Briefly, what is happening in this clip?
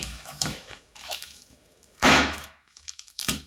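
Thin plastic bags of clay crinkling and crackling as they are squeezed and torn open by hand, with a few short, loud rips.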